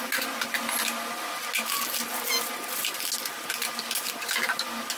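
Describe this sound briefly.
Packaging being handled: a paper manual, cardboard and plastic bags rustling and crinkling in irregular sharp crackles and clicks, over a faint steady hum.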